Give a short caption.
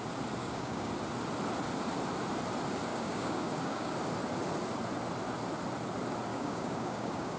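Water rushing steadily out from under a dam's open floodgates and churning in the pool below, a constant rushing noise.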